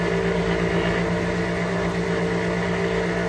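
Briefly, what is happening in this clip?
A steady mechanical hum, like a small motor or fan running, with a few faint soft ticks from handling.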